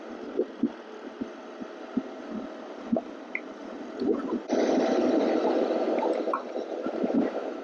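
Muffled wind buffeting on a rider's wireless mic during a motorcycle ride: a faint rush broken by scattered soft thumps, with a louder, steadier rush of wind and road noise from about four and a half to six and a half seconds in.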